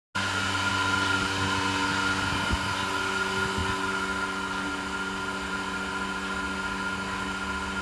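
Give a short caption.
A few clinks and knocks.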